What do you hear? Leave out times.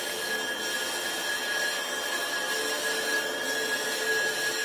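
Experimental noise track: a dense, steady noise drone with several high tones held under it and no beat.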